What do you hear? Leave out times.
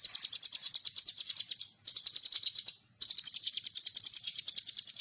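Ciblek gunung, a mountain prinia, singing.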